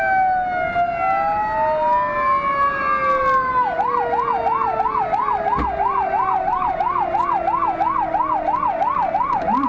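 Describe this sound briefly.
Fire engine's siren wailing, two tones slowly rising and falling out of step.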